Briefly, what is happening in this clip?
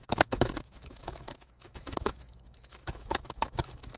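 Typing on a computer keyboard.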